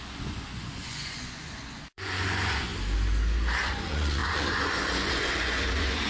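Light road traffic with a car passing. After a brief dropout, a heavy lorry's diesel engine runs close by with a deep, loud rumble.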